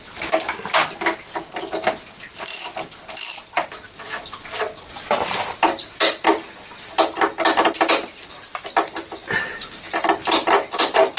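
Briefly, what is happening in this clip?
Metal hand tools clinking and clicking on a car's front suspension bolts as the lower leaf spring is unbolted: a socket ratchet, loose sockets and nuts knocking against steel, in irregular clusters of sharp clinks, some with a short ring.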